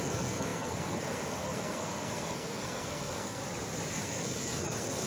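Pacific Ocean surf breaking on the rocks, a steady unbroken wash of noise.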